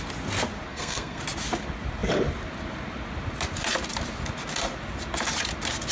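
Styrofoam packing blocks being lifted from a cardboard box and pulled apart by hand: scattered creaks, crackles and taps of foam rubbing on foam and cardboard, busiest about three and a half seconds in and again near the end.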